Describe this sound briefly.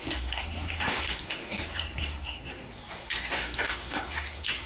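Close-up chewing and biting of crispy fried chicken coated in cheese sauce, with irregular crunches and clicks.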